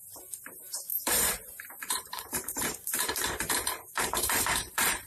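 A spatula scraping and tapping on a flat dosa pan as masala topping is mixed and spread over the dosa: irregular clicks and scrapes, a sharp knock about a second in, and a flurry of quick taps after four seconds.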